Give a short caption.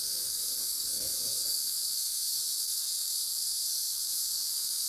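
Steady high hiss of a high-pressure sewer-jetting hose and nozzle working inside a drain pipe.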